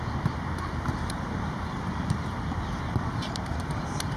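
Steady outdoor noise with a handful of short, sharp knocks of a football being struck and caught in goalkeeper practice, the loudest about three seconds in.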